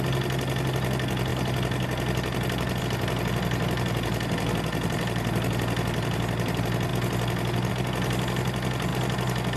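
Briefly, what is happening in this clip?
A motor grader's diesel engine running steadily as it blades and spreads a gravel road base.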